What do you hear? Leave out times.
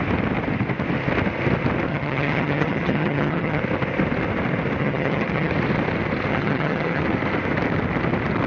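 BMW F650GS motorcycle riding at steady road speed, heard from a camera mounted low on the bike: a constant rush of wind on the microphone over the engine and tyre noise.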